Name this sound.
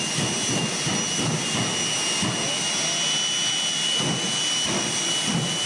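jet engine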